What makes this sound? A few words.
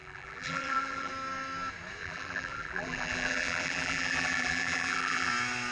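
snowmobile engine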